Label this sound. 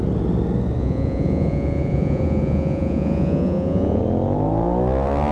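motorcycle engine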